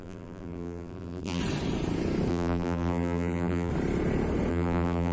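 Motorcycle engine idling with an even pulsing beat. About one and a half seconds in, the sound jumps to riding: the engine running under a loud rush of wind over the microphone.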